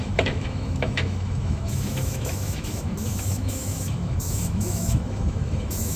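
Paint sprayer spraying in short, repeated bursts of hiss, starting about two seconds in, over a steady low mechanical hum. A few sharp clicks come in the first second and a half.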